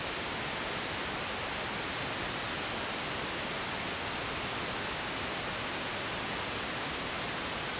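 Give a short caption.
A television set's sound channel gives out loud, steady white-noise static: the BBC1 transmitter has shut down, and the receiver hisses on an empty channel.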